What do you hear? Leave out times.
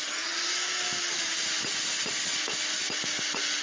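Handheld angle grinder with an abrasive disc grinding a steel blade: a steady, loud grinding hiss over the motor's whine, which dips and recovers in pitch as the disc is pressed into the metal, with scattered small clicks.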